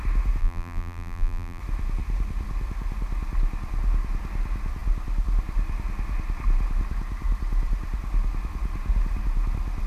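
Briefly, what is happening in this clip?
Wind rushing and buffeting over a handheld action camera's microphone in paraglider flight.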